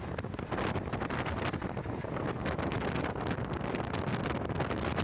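Wind buffeting the microphone from a moving car, with road noise underneath: a loud, steady noise with no clear tones.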